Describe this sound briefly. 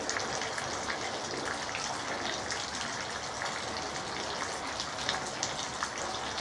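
Steady rain falling, with many separate drops ticking against nearby surfaces.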